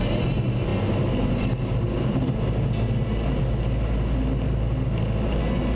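Mini Cooper S on the move: steady, loud low rumble of engine and road noise.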